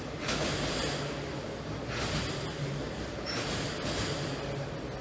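Freight train's autorack cars rolling across a steel deck-girder railroad trestle overhead: a loud, steady rumble and rattle of wheels on the bridge, swelling and easing every second or two.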